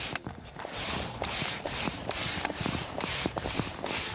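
Hand pump inflating an inflatable float tube: a rhythmic rushing hiss of air with each stroke, about two strokes a second, over light knocks of the plunger.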